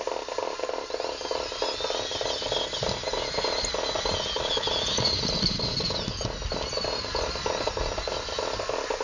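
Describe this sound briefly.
Radio-controlled scale construction machines running on dirt: a steady rapid mechanical rattle from their electric drives and gearing, with high whines that waver up and down as they drive and work.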